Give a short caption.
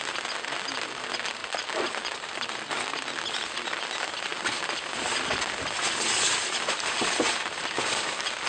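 African wild dogs feeding at an antelope carcass: a steady crackling of tearing and chewing.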